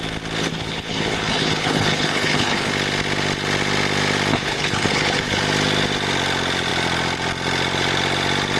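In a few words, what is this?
tractor engine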